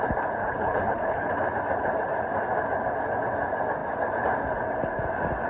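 Grain crusher running steadily as grain is fed in, crushing it into feed, with a few dull knocks near the start and near the end.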